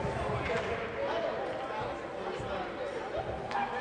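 Voices of people talking in an indoor ice rink, with one sharp knock near the end.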